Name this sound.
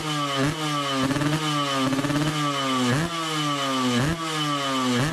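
motorcycle exhaust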